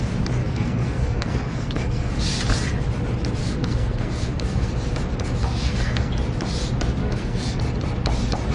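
Pencil writing on paper as letters are marked on a folded sheet: short scratching strokes in spells with pauses between.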